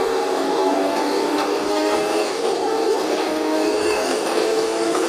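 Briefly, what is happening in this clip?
KiHa 122 series diesel railcar's engine running under power, its note rising steadily in several overlapping tones as the train picks up speed, with light clicks throughout.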